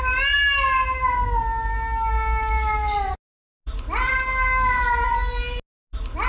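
A cat yowling in long, drawn-out calls. The first lasts over three seconds with a slight fall in pitch. Two more like it follow, each broken off suddenly by a moment of total silence.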